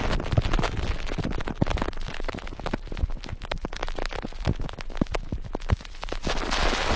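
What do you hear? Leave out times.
Crackling static: a dense, irregular run of sharp clicks and pops over a steady hiss and low hum, starting abruptly.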